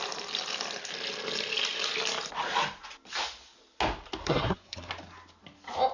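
Water running from a kitchen tap into a sink for about three seconds, then a heavy thud about three and a half seconds in, followed by a few lighter knocks.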